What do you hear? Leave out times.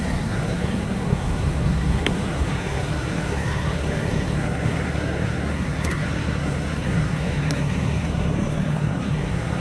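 John Deere 1026 compact tractor's three-cylinder diesel engine running steadily as it tows an arena leveller over wet sand, with a few light clicks.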